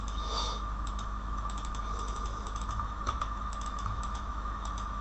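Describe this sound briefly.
Computer keyboard being typed on in short, irregular runs of key clicks, over a faint steady whine.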